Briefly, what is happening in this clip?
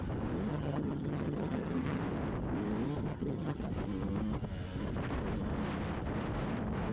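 Dirt bike engine running under load as it is ridden along a trail, its revs rising and falling over and over as the throttle is worked, over a constant rushing noise.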